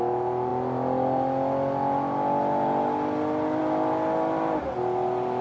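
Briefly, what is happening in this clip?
Mercedes-AMG E53 4Matic+ 3.0-litre turbocharged inline-six accelerating hard, heard from inside the cabin.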